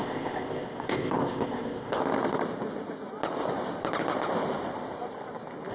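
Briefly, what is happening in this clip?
A consumer fireworks cake, Lesli Vuurwerk's "Tatoo!", firing shot after shot.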